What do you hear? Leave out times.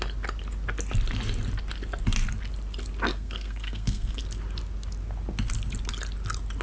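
Close-miked chewing and wet mouth sounds of eating creamy cheese gratin and cherry tomato, with many sharp clicks and smacks throughout. A steady low hum runs underneath.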